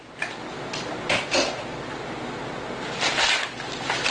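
A yellow paper mailer envelope being cut and torn open by hand: a few short rips and rustles of paper, the longest about three seconds in.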